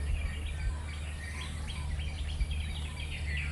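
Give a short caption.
Several birds chirping and calling, with many short chirps and a few gliding whistles, over a steady low hum.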